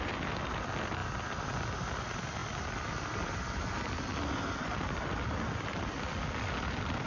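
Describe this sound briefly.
Wind rushing over the microphone of a rider on a moving motorbike, with a steady low rumble underneath.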